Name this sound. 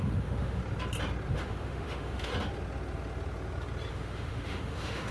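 SUV engine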